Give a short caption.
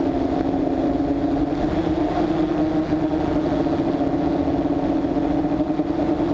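DJI Flame Wheel F550 hexacopter's electric motors and propellers whirring in flight, heard close up from a camera mounted on the craft.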